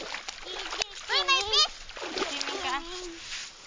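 A toddler splashing in shallow seawater at the water's edge. Twice a young child's high voice calls out, about one and a half seconds in and again near three seconds.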